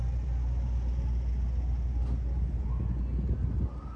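Street traffic at a busy city intersection: a steady low rumble of passing cars and a van. Near the end a siren starts to rise in pitch.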